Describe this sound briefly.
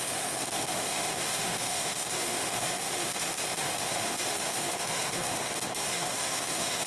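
Stick welding arc on cast iron, running a bead along a ground-out crack in a jack body.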